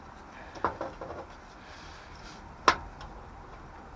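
Light handling noises inside the boiler casing: a small click about a second in and a sharper, louder click a little before three seconds, over a faint steady low background.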